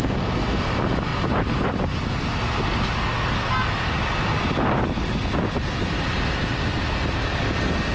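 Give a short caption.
Steady wind noise on the microphone of a motorcycle riding at road speed, with the motorcycle running underneath it.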